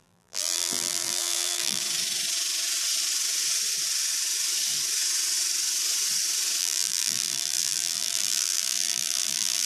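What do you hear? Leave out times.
Makita cordless drill spinning a small flap sander against a rusty steel Disston handsaw blade, polishing it: a steady motor whine under a loud hiss of abrasive on steel.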